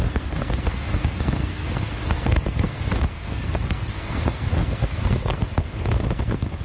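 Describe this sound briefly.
Motorcycle cruising at highway speed, around 90 km/h, its engine and road noise under a heavy, steady rumble of wind on the microphone.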